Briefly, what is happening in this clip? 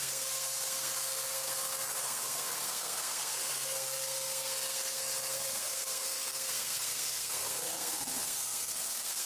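CNC machining center milling a pocket in a metal block with an end mill: a loud steady hiss with a faint high whine from the spinning cutter.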